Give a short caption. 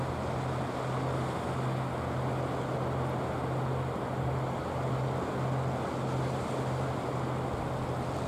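A fishing boat's engine running steadily, a low hum with a slight pulse, as it holds the boat's bow pushed against an offshore rock. Wind and waves wash underneath.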